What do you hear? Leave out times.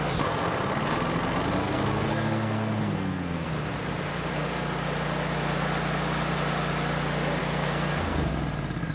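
Toro stand-on mower engine running with the MultiForce leaf bagger fitted, just after starting.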